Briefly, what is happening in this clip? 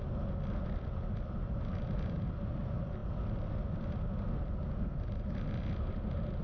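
Steady wind rushing over the microphone of a camera on a moving bicycle, a constant low rumble mixed with road noise and a faint steady hum.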